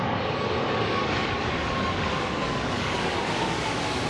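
Boeing 777-300 twin jet engines at takeoff power as the airliner climbs out and passes overhead: a loud, steady roar with a thin whining tone that slowly falls in pitch as it goes by.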